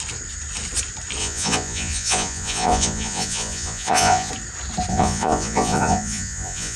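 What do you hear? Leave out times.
Scattered clicks, taps and light metallic clinks of tools and brake parts being handled during work on a car's rear brake caliper.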